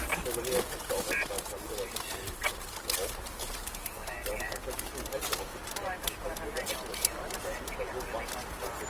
the sound of a hungarian taxi radio receiver and cash machine
international city scapes and social ambiences
Magyarország, European Union